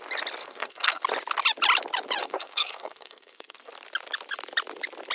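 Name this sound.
footsteps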